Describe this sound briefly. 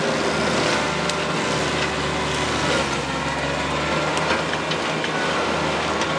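A 25 hp TYM T25 compact tractor's diesel engine running steadily while driving a Baumalight MP348 PTO forestry mulcher, whose rotor chews through brush and small trees.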